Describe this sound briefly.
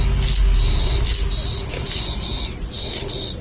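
Sulcata tortoise biting and chewing crisp romaine lettuce: scattered short crunches and crackles.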